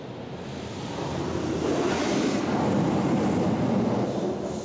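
High-pressure water jets of a PDQ LaserWash 4000 touchless car wash spraying over the car, heard from inside the cabin. The rush of water builds up, is loudest for about two seconds in the middle, and fades near the end as the spray moves along the side of the car.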